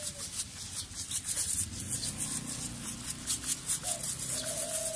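A sponge with acid rain remover is scrubbed back and forth over car window glass in quick repeated strokes, with a gritty rasp. The roughness is the sign that water-spot mineral deposits are still on the glass. A long held crowing call, from a rooster, sounds about four seconds in.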